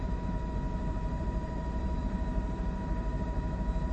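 News helicopter cabin noise heard through the crew's microphone: a steady low rotor rumble with a fast flutter, and a thin steady whine above it.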